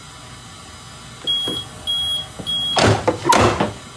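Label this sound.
heat press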